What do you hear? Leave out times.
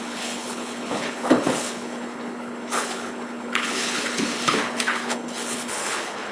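Small cardboard box being handled and opened by hand.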